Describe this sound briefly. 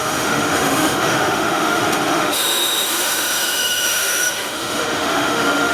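Sandpaper rubbing on the wooden handles of hand saws.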